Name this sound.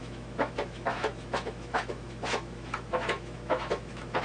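filler spreader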